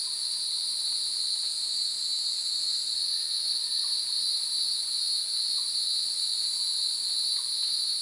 華龍巷, 魚池鄉五城村, Taiwan - Cicada and Bird sounds
Cicada sounds, Bird sounds
Zoom H2n Spatial audio
Nantou County, Yuchi Township, 華龍巷43號, 14 July 2016, ~06:00